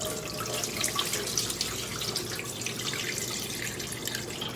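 Cloudy rinse water pouring from a bowl of washed sticky rice into a stainless steel sink drain, a steady spattering trickle: the rice is being drained after rinsing.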